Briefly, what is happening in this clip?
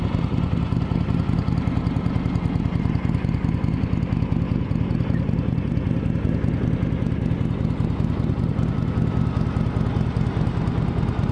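Harley-Davidson FLH Electra Glide's V-twin engine idling steadily.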